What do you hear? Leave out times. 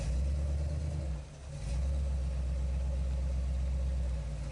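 Early-1960s Ford pickup truck's engine running as it drives slowly past.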